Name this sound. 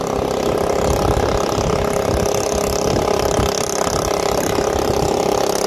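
engine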